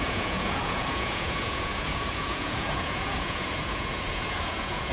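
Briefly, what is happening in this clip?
KiHa 47 diesel railcar pulling away. Its diesel engine runs with a deep hum, and its wheels click over the rail joints.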